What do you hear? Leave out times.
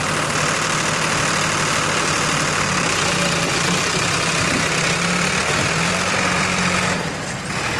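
Diesel engines of a Sonalika DI 745 III tractor and a JCB 3DX backhoe loader running steadily under load as the backhoe pushes the tractor's mud-stuck, loaded trolley.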